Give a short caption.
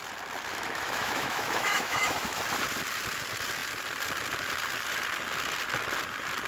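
Wind rushing over the microphone of a moving motorcycle, mixed with road and traffic noise.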